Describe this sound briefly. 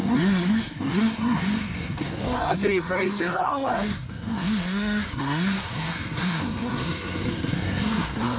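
Enduro dirt bike engine revving up and down as the throttle is worked along a trail.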